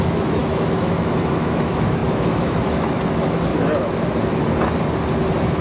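Loud, steady street noise: road traffic and vehicle engines running, with crowd chatter mixed in.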